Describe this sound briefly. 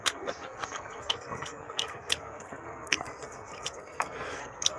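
Close-miked eating sounds: a hand squeezing and mixing rice with curry on a metal plate, with irregular sharp clicks and smacks of chewing.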